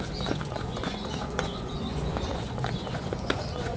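A tarot deck being shuffled by hand: faint, irregular soft clicks and flicks of the cards against each other.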